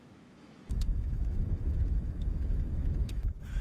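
Wind buffeting the microphone on an exposed mountain pass: a faint hiss, then about a second in a sudden loud, uneven low rumble that carries on, with a few faint clicks.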